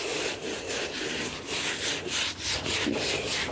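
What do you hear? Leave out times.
Leather work glove rubbing and scratching the bristly coat of a kunekune pig, with scattered short, sharper scrapes.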